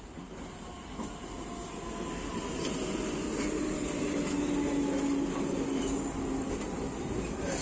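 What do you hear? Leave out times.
SuperVia series 3000 electric multiple-unit train pulling into the station and braking to a stop.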